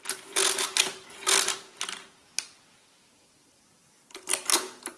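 Precisa 117 pinwheel mechanical calculator: a few keys clicked on the 10-key keyboard, then the side crank turned backwards to subtract, the mechanism clattering for about two seconds. A single sharp click follows, and another short clattering burst comes near the end.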